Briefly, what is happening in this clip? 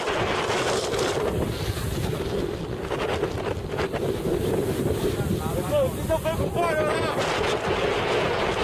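Strong wind buffeting the microphone: a steady rush of noise rising and falling with the gusts.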